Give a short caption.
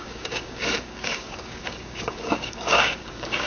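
Soft, scattered rustles and light crackly scrapes of hands handling and pulling apart the tangled wires and circuit board of a dismantled Vivitar 2800 flash.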